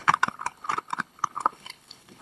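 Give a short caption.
Steel vise handle being worked by gloved hands and a cloth in a plastic tub of cold bluing solution: an irregular run of small wet clicks, squelches and rubbing.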